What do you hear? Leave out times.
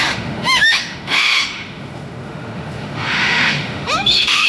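Sulphur-crested cockatoos screeching with harsh, raspy calls.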